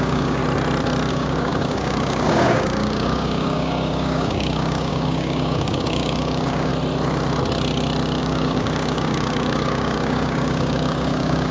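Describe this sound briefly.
8.5 hp walk-behind flail mower running steadily under load while its 60 cm flail rotor cuts tall grass.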